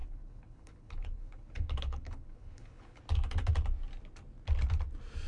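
Typing on a computer keyboard in several short bursts of keystrokes with pauses between, as a terminal server is stopped with Ctrl+C and restarted from the command line.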